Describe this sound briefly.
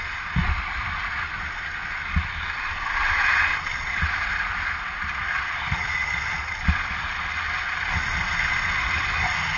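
Kite-pulled ride over crusty snow on lake ice: a steady scraping hiss from the skis or board on the snow, with wind rumbling on the camera's microphone and a few short knocks over bumps.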